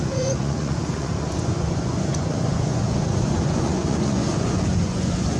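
Steady low engine hum.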